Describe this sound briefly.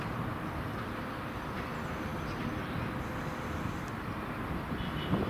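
Steady distant rumble of an approaching train, growing no louder and not yet passing.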